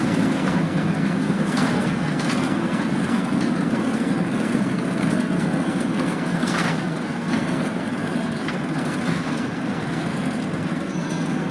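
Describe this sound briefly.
Running sound heard inside a city bus: a steady engine and road drone, with scattered rattles and clicks.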